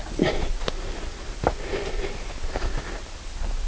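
A hinge-cut tree being rocked back and forth by hand: a few faint, scattered cracks and rustles from the wood and branches.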